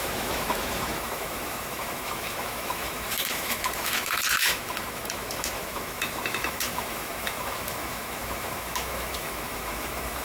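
Long-necked candle lighter clicking and crackling as it is held to a candle wick: a few sharp clicks about three seconds in, a dense crackling burst just after, then scattered single clicks.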